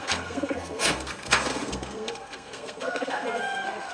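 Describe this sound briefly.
Racing pigeons cooing in their loft.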